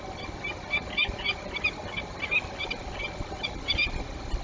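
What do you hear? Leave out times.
Peregrine falcon alarm call.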